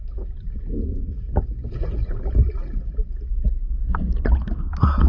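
Underwater noise through a diver's camera housing: a steady low rumble with scattered crackles and bubbling. About four and a half seconds in, the camera breaks the surface and the sound turns brighter and louder with splashing water.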